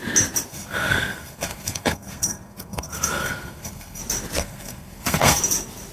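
Pomchi puppy chewing and tearing at a piece of cardboard: faint scattered crackles and rustles, with one louder crackle about five seconds in.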